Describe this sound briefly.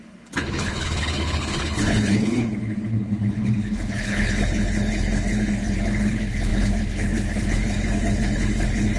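A 1967 Mercury Cougar XR-7's rebuilt 289 V8 with a four-barrel carburettor being started.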